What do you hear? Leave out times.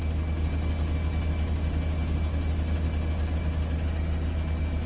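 Alexander Dennis Enviro200 MMC bus's diesel engine idling steadily, heard from inside the saloon, with a deep steady hum and a thin steady high whine above it.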